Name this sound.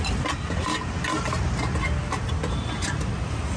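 steel utensils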